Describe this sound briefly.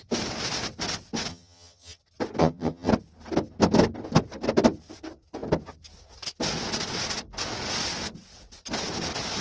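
Small air-powered sanding tool working over the welded seams of a sheet-steel car roof, smoothing them down. It runs in many short bursts.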